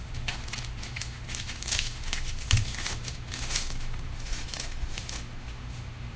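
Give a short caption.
Foil-lined Bowman baseball card pack being torn open and crinkled by hand.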